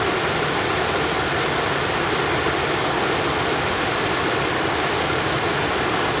水上瀑布, 桃米里, Taiwan - waterfall
The sound of waterfall
Zoom H2n MS+XY +Spatial audio
Puli Township, 水上巷, 28 July 2016